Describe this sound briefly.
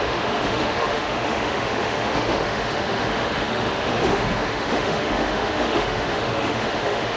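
Ichibata Electric Railway 5000 series electric train running at speed, heard from inside the car: a steady rumble of wheels on the track with a constant low hum underneath.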